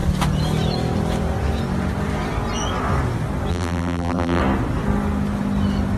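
A few short bird chirps over a steady low hum; a second hum rises and falls in pitch around the middle.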